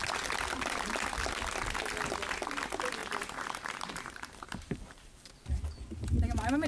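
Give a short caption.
A small audience applauding.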